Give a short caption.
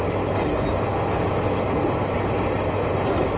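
Kanto Railway Joso Line diesel railcar heard from inside while running steadily: engine drone with a low, steady hum, and the wheels rolling on the rails.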